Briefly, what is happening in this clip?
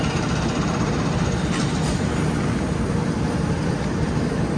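Steady city background noise with a constant low hum and a few faint ticks.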